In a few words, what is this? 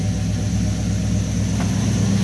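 car engine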